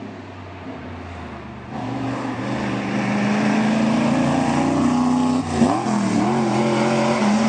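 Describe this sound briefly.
Race car engines running hard up a hill and passing close by, their pitch climbing through the revs and dropping as each car goes past. There are three separate passes, each cut off abruptly.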